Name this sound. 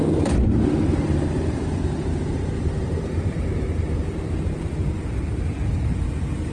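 car engine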